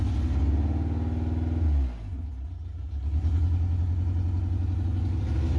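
Honda K24 four-cylinder engine in a Toyota AE86 Corolla running on one of its first starts after the swap. It is revved up and held, drops back about one and a half seconds in, then is revved up and held again from about three seconds in.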